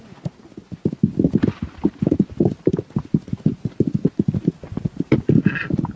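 Hooves of several feral horses galloping on grassy ground: an uneven, rapid run of dull thuds.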